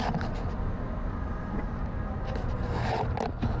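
Steady low rumble of a car's road and engine noise, heard from inside the cabin while it creeps along in highway traffic. A few sharp clicks come at the start and again about three seconds in.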